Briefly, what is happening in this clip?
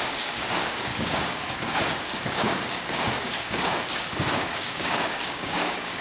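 Hoofbeats of a horse loping, a three-beat canter, on dirt arena footing: a steady run of repeated hoof strikes.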